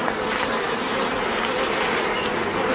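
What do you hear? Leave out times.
Honeybees buzzing around an opened hive, a steady droning hum from a colony that is unsettled by the inspection.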